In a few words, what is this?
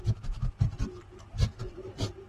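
stencil dabbing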